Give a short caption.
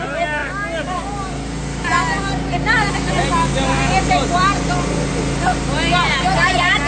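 People talking in Spanish over a steady low machine hum that runs without a break.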